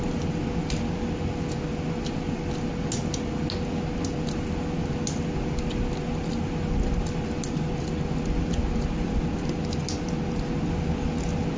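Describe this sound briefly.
Eating by hand: chewing and wet mouth sounds as crab and rice are eaten, with many scattered sharp clicks, over a steady background hum.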